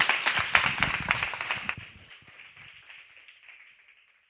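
Small audience applauding, the clapping dense for about two seconds, then thinning and fading out.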